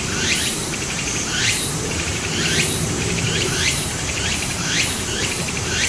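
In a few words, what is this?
cicada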